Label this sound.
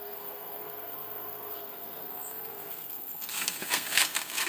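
leaves rustling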